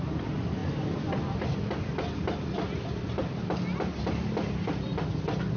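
Meat cleaver chopping roast pork on a round wooden chopping block: a steady run of sharp chops, about three a second, starting a little over a second in.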